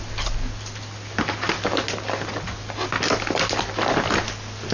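Glittery slime squished and pressed by hand in a glass bowl, giving a run of small crackles and clicks.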